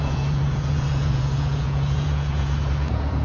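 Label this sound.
hum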